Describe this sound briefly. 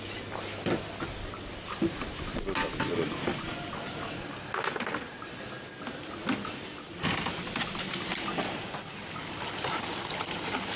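Handling noise from a plastic crate of live catfish being carried and set down: scattered knocks and taps.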